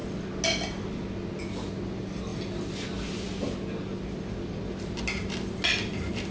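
Knife and fork clinking and scraping against a plate while cutting into a sauce-covered burrito. There are two sharp clinks, one about half a second in and one near the end, with fainter taps between them.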